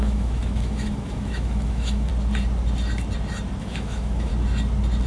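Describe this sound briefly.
Small clicks, taps and light scrapes of a metal offset spatula spreading buttercream over a cake layer on a turntable, over a steady low hum.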